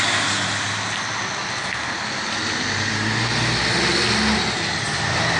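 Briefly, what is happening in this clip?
Road traffic.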